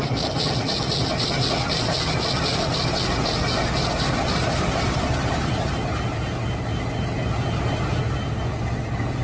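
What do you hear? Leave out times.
Diesel locomotive engine running steadily.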